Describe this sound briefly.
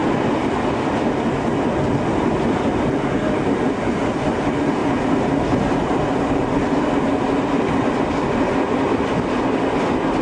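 Tobu 5700-series electric train running along the track, heard from the front of the cab as a steady running noise of wheels and motors.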